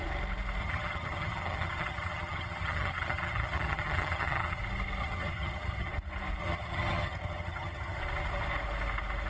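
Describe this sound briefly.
31 hp Mud Buddy HyperDrive surface-drive mud motor running steadily at cruising speed, pushing an aluminum jon boat along.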